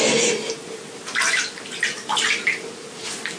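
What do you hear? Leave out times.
Two kittens scampering and pouncing in shallow water in a bathtub: scattered short splashes and paw pats on the tub.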